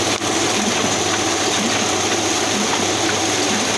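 Ryobi offset printing press running, a steady, even mechanical noise with a brief dip about half a second in.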